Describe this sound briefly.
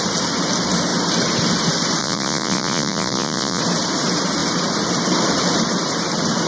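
Steady rain, an even, unbroken hiss that holds the same level throughout.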